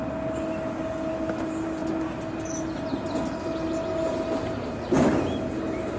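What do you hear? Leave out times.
Alpine coaster sled running along its steel trough track: a continuous rumble from the wheels on the rail.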